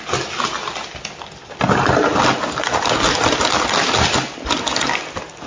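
A plastic bag of Marty's Cracklin' chips crinkling and rustling as it is handled and tipped, the chips rattling inside it and out onto a plate. The crackling gets loud about two seconds in and eases off near the end.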